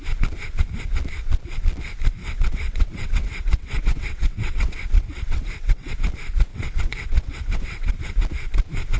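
Running footsteps with the jostling of a handheld camera: a regular low thump about three times a second, over a continuous low rumble.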